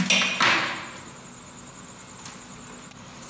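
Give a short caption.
Kitchen clatter.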